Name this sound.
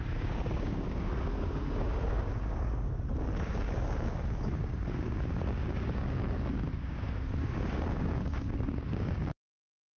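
motorcycle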